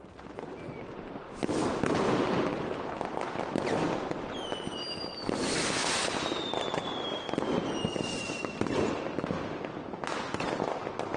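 Fireworks going off: a dense run of sharp bangs and crackling that grows louder about a second in, with a few long whistles slowly falling in pitch in the middle.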